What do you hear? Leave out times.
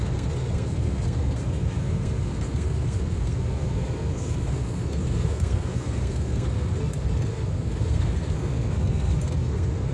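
Steady road and engine noise from inside a moving vehicle driving through a road tunnel, heavy in the low end and without a break.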